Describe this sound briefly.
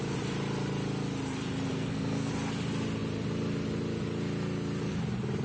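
Yamaha Aerox scooter's freshly reassembled single-cylinder engine running steadily, held on the throttle by hand, its speed shifting slightly and running a little rougher later on. The mechanic judges that its valves still leak slightly and need lapping again.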